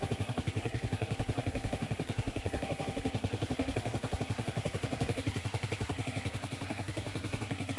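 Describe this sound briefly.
Loncin Guerrero YF300 motorcycle's single-cylinder 300cc four-stroke engine idling steadily in neutral, its exhaust note coming through a carbon-fibre muffler.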